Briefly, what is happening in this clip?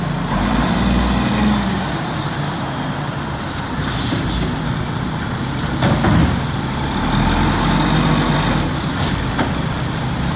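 Mack MR McNeilus side-loader garbage truck's diesel engine running as the truck turns around.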